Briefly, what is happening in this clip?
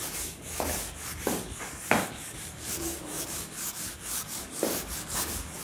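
A whiteboard duster rubbed back and forth in quick strokes, wiping marker writing off the board, with a few soft knocks.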